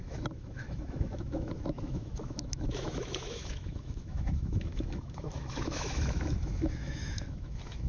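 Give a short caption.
Wind buffeting the microphone.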